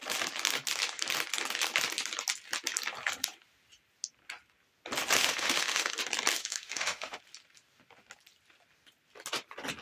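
A Doritos chip bag crinkling as it is handled and tipped up to pour out the last chips, in two spells of a few seconds each with scattered crackles.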